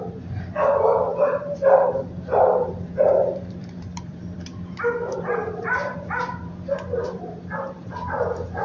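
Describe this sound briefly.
Dog barking repeatedly in bouts of short barks.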